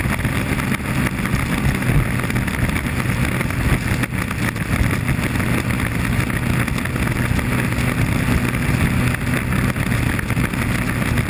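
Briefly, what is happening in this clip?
2.5 Liter Stock inboard hydroplane engine running steadily at high revs at race speed, heard from on board over a rush of wind and water.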